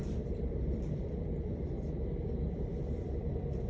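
Steady low rumble of a passenger train running along the track, heard from inside the carriage.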